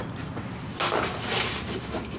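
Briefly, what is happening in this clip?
Hand tools and small metal parts being handled: scattered light clicks, clinks and rattles.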